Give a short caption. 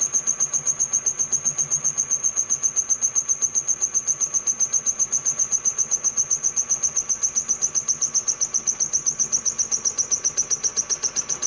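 Milling machine spindle running a boring head that cuts a valve relief into a piston crown, with a steady high whine and a fast, even pulse from the cutter.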